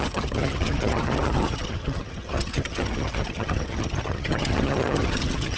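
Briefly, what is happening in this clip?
Mountain bike descending rough dirt singletrack: tyres crunching over dirt and rocks and the bike rattling and knocking over bumps, with wind rushing on the microphone.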